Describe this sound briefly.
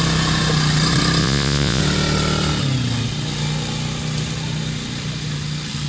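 Small quad-bike (ATV) engine running at varying speed, its note stepping up and down as the throttle is opened and eased, heard from across the field.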